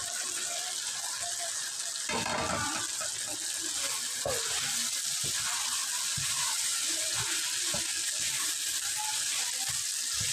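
Chopped ridge gourd (tori) sizzling as it fries in onion-tomato masala, with a steady hiss. A wooden spoon stirs it, knocking and scraping against the pan now and then. There is a brief loud clatter about two seconds in.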